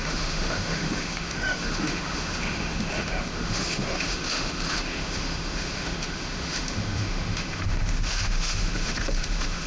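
Engine of a hydraulic rescue-tool power unit running with a steady hum, with scattered metal clanks and knocks as crews work around the cut car body; the work gets louder for a couple of seconds toward the end.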